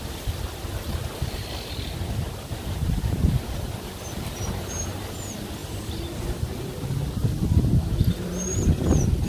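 Outdoor ambience: a steady low rumble with a few faint, short high bird chirps, about halfway through and again near the end.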